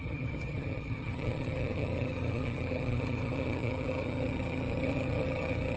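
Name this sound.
motorcycle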